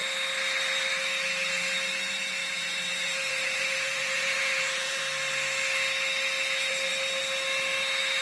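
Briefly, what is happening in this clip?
Heat gun running steadily: a faint even fan hiss with a thin high whine, blowing hot air to dry fresh spray paint.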